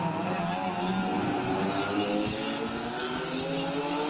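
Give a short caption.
Historic Ford Escort race cars coming through a corner one after another, their engines revving hard. The pitch rises and falls as they brake, shift gear and accelerate away.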